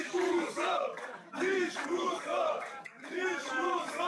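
A group of men shouting a rhythmic chant together in phrases of repeated syllables, with short breaks between phrases, about one and a half and three seconds in.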